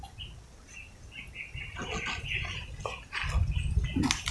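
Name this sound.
rustling leaves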